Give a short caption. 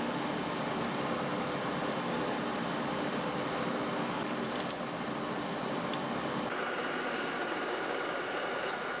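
A metal lathe running, with a twist drill in the tailstock chuck boring into the spinning workpiece.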